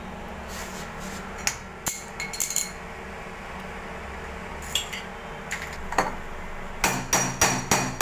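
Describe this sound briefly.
Light metal-on-metal hammer taps on a tool set against a push flush valve's cartridge, to free a cartridge that a box spanner would not turn. A few scattered taps come first.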